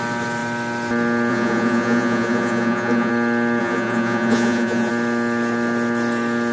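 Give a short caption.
Compressed-air spray gun hissing as it sprays wood finish, over a steady machine hum. The hiss breaks off briefly now and then as the trigger is released.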